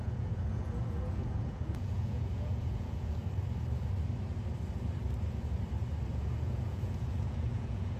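Steady low rumble inside an air-conditioned double-decker express train coach as it rolls slowly out of a station.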